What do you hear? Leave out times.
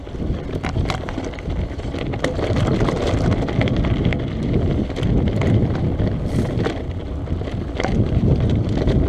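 Mountain bike descending a rocky, loose-stone trail: wind buffeting the GoPro microphone with a steady rumble, tyres crunching over gravel and the bike rattling, with many short clicks and knocks.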